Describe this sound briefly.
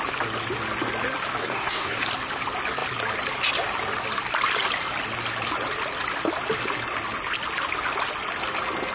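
Shallow forest stream running and trickling around hands working in the water.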